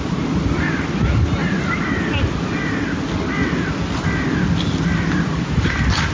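A bird calling over and over in a steady series of short calls, about two a second, starting about half a second in.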